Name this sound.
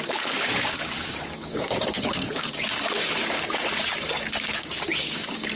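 fish splashing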